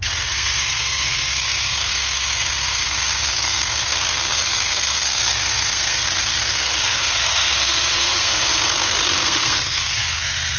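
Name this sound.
chainsaw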